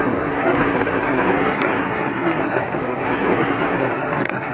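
Wind rushing over the microphone and tyres hissing on a wet road while riding a motorcycle, with a low steady engine hum underneath.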